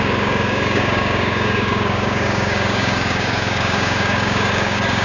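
Cub Cadet riding lawn mower's engine running at a steady speed as the mower is driven across the lawn.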